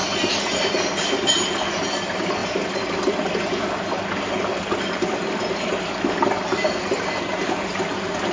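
Aquarium water trickling and splashing steadily, as from a filter or pump outlet, with scattered faint clicks.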